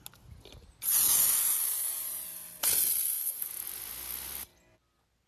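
Ryobi electric pressure washer spraying a jet of water onto a flat rubber roof to blast off dirt. A loud hiss of spray starts suddenly about a second in, a second burst comes just before three seconds, and the spray cuts off sharply near the end.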